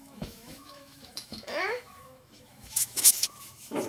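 A toddler vocalising without words, with a rising squeal about halfway through and a short sharp burst of noise a little after three seconds.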